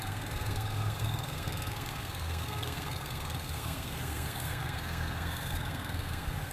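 A cat purring close to the microphone: a steady low rumble.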